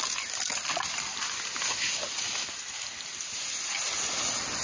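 Elephants browsing an acacia tree: leaves and thorny twigs rustling as trunks pull down the branches, with a cluster of sharp cracks and snaps about a second in.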